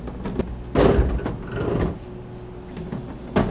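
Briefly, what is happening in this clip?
A steady low hum.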